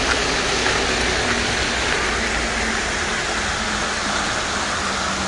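Small, shallow creek running over rocks and riffles, a steady rushing of water.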